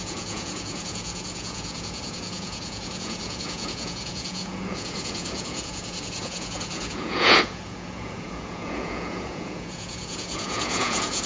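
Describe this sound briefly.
Small piece of sandpaper rubbed back and forth by hand on a vulcanite pipe stem, wet-sanding off the green oxidation: a faint, steady scratchy rubbing.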